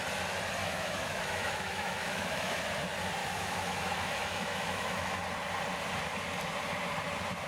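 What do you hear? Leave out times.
Claas Lexion 760 TT combine harvester on tracks running steadily while harvesting maize with a nine-row corn picker header: a dense engine and machinery hum, with a whine that drifts up and down in pitch.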